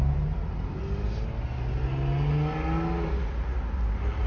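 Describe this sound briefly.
Car engine accelerating through the gears, heard from inside the cabin: its pitch rises, drops back and rises again several times over a steady low road rumble.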